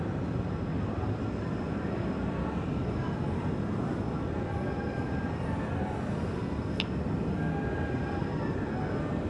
Carrera, Medellín, Aranjuez, Medellín, Antioquia, Colombia - Tarde Udea